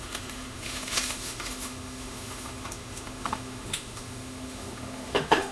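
Small objects and paper being handled on a desk: scattered light clicks, taps and rustles over a steady low hum, with a brief louder sound about five and a half seconds in.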